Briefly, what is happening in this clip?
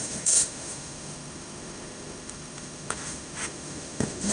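Light clicks and rustles of hands sewing yarn hair onto a crocheted doll, a needle and yarn drawn through the crochet stitches.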